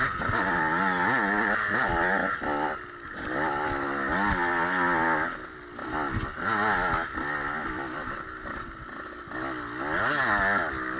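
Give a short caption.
Enduro motorcycle engine revving up and down repeatedly as the throttle is worked over rough trail ground.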